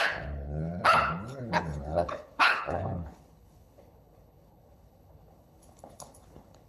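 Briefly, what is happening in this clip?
Dogs play-fighting.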